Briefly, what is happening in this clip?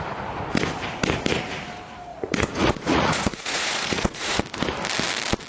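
Fireworks display: after a quiet first moment, a sudden bang.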